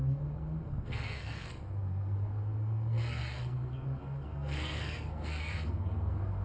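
A bird calling four times, short calls spaced one to two seconds apart, the last two close together, over a steady low hum.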